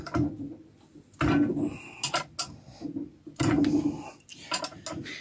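Camshaft of a bare Rover K-series cylinder head turned by hand with a wrench on its pulley bolt: irregular sharp ticks and knocks, some with a short ring, as the valves open and shut.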